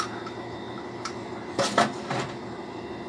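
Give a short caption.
A metal spoon tapping and cracking egg shells over a ceramic plate.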